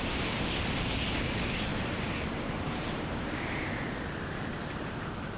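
Storm at sea: a steady rush of wind and crashing waves that swells in the first couple of seconds and then eases a little.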